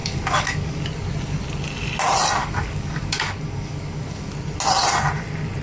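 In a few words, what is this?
spoon stirring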